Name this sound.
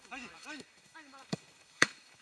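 football kick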